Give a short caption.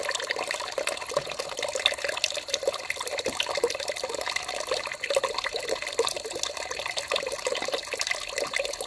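Water running and trickling steadily.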